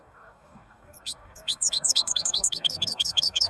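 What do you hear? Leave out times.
European goldfinch singing: three phrases of rapid, high twittering and trills, with short pauses between them.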